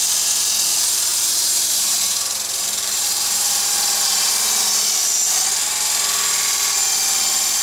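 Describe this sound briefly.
Tractor engine running at idle.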